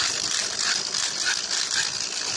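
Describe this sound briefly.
Toy Beyblade pistol-style plastic launcher being pulled back to spin up its top: a quick, uneven run of ratchet clicks over a steady high whine from the spinning top and gears.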